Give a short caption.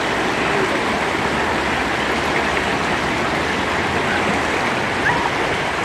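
Shallow mountain river rushing steadily over rocks and riffles.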